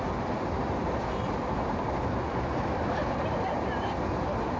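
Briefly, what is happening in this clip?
LHB passenger coach running at speed, heard from an open window.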